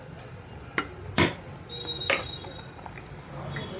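Two sharp knocks, a light one about a second in and a much louder one half a second later, typical of a wooden spoon striking a steel cooking pot. About two seconds in comes a short high-pitched beep with a click.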